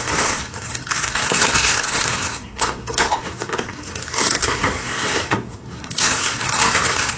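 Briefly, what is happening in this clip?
Kitchen food-prep noise.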